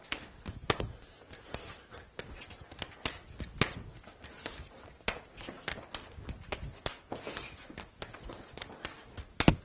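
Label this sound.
footsteps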